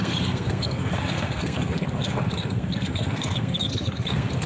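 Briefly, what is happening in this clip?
Small fishing boat's engine running steady and low.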